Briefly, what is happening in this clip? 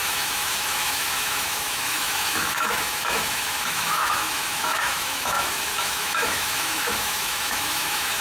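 Chopped tomatoes and onions sizzling in a steel kadai.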